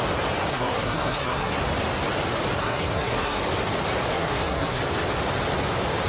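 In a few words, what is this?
waterfall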